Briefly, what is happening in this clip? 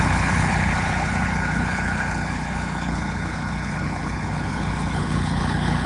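Altoz TSX561 tracked stand-on mower running steadily with its blades engaged, cutting wet grass. The engine and deck sound rises and falls in loudness several times as the mower moves about.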